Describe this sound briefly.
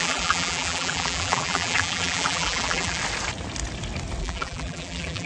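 Whole fish deep-frying in a pot of hot oil: a steady, hissing sizzle with scattered small crackles.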